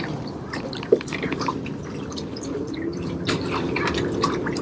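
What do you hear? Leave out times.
Bow-mounted electric trolling motor humming steadily as it moves the boat.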